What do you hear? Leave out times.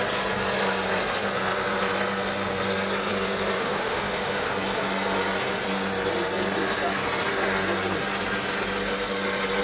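Gypsum plaster spraying machine running steadily: a constant motor hum under an even hiss of the spray.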